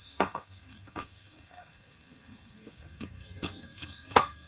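Handling noise from a phone on a tripod that has started to fall being grabbed and set back up: a few separate knocks and clicks, the loudest about four seconds in, over a steady high-pitched background chirring.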